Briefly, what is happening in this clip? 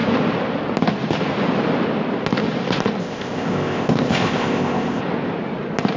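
Fireworks display.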